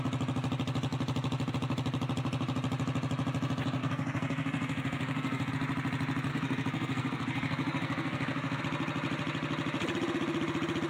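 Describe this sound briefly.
Predator 212–class single-cylinder four-stroke small engine running steadily, heard through a Supertrapp-style disc muffler with twelve discs and a resonator.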